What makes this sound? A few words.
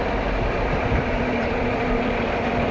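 truck engine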